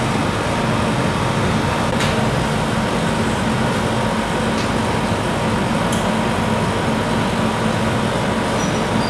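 Steady mechanical hum and running noise, with a few faint ticks and three brief high tones stepping down in pitch near the end.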